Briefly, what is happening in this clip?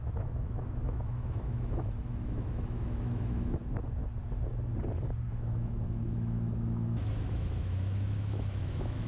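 A tuk-tuk's small engine running under way, heard from the passenger seat, with a steady buzzing note that changes pitch several times as it speeds up and eases off.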